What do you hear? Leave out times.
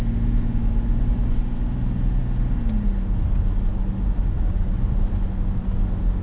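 Interior sound of a BMW 730d's 3.0-litre straight-six turbodiesel and tyre rumble while driving on a suburban road.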